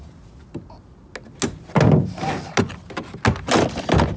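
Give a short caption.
A long scraping rustle as a plastic tool case slides out of its cardboard box. After a pause comes a run of sharp plastic clicks and snaps as the case's latch clips are cut free with side cutters and snapped open.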